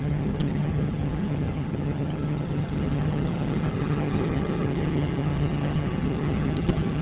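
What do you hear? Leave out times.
Car driving in city traffic: a steady low rumble of engine and road noise.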